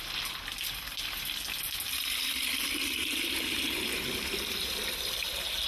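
Water running from a garden tap into a small plastic container, starting about two seconds in and running steadily. A few light handling knocks come before it.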